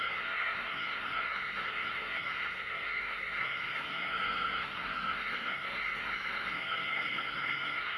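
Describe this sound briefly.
Yamaha XJR's air-cooled inline-four motorcycle engine running at cruising speed on a winding descent, its pitch rising and falling gently with the throttle. It is heard under a loud, steady rush of wind on the bike-mounted camera.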